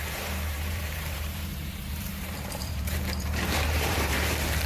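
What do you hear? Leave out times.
Dry rice grains poured into a plastic tub.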